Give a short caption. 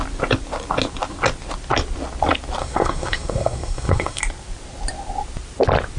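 Close-miked crunching and chewing of a crisp croffle, a croissant-dough waffle: a steady run of small crackly crunches.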